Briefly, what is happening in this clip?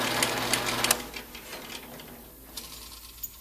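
Milling machine running with a countersink bit cutting into a steel angle rail, a steady hum under the noisy cutting with a couple of sharp clicks.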